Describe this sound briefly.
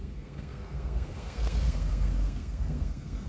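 Lift Service S.A. passenger lift heard from inside the car as it travels upward.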